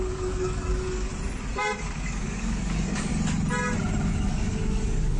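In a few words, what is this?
car horn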